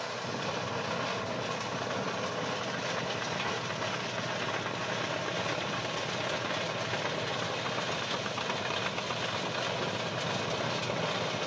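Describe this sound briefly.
FAE MTL tractor-mounted PTO rock grinder crushing river stones: a steady heavy tractor engine working under load, with dense crunching and grinding of rock in the rotor chamber.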